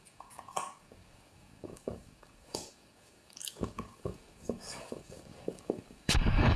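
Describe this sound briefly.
Chesapeake Bay Retriever puppy chewing a rubber chew toy.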